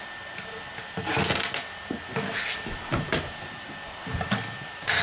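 Plastic K'nex connectors, rods and gear pieces clicking and clattering on a wooden tabletop as they are handled and pushed together: a scattered run of short clicks and knocks, with one sharp click near the end the loudest.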